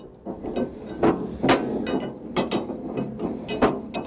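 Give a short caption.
Steel three-point hitch upper link being fitted and adjusted between a skid steer adapter and a finish mower.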